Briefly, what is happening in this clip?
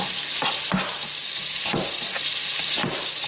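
Pork pieces searing in a hot frying pan: a steady sizzle with a few sharp clicks now and then.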